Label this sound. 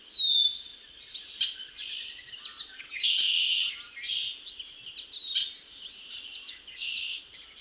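songbird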